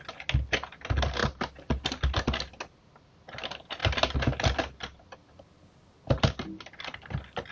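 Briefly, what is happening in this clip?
Computer keyboard being typed on in quick bursts of keystrokes separated by short pauses, entering commands in a terminal.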